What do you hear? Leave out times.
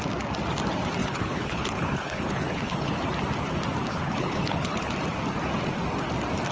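Steady rain falling on a river and a sandy bank, with scattered single drops ticking close by over a low, steady rumble.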